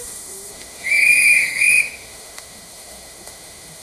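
Miniature steam locomotive's whistle: a high-pitched blast about a second in, followed at once by a short second toot.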